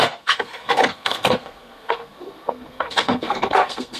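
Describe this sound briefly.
Hard plastic clicks, knocks and scraping from the trays, covers and document feeder of a Brother MFC-T4500DW inkjet printer being opened, pulled out and pushed back by hand, in uneven clusters.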